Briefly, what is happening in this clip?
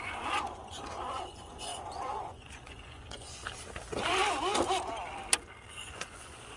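Axial SCX10 RC rock crawler's small electric motor and geared drivetrain whining in spurts, its pitch rising and falling with the throttle as it crawls over rock.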